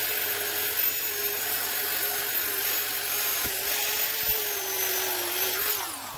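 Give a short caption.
Evolution electric belt file sander running with a faint, steady whine.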